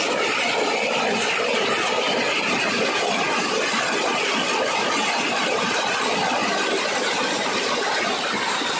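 Small waterfall: water rushing and splashing down over rocks in a steady, unbroken rush.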